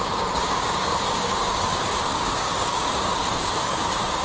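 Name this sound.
waterfall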